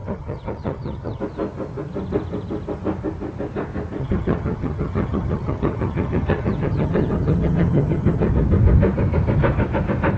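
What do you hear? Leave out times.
GWR Small Prairie 2-6-2 tank engine No. 4555 working steam.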